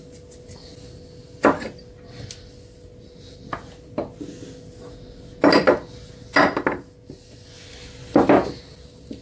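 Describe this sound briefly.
Kitchen clatter of spice containers and a pepper shaker being handled over a stainless steel pot.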